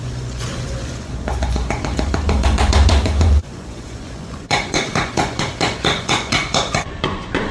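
Hands repotting a pothos in a terracotta pot: light rustling and clicks, then, after a brief pause, a run of quick, regular taps, about three a second, against the pot and soil.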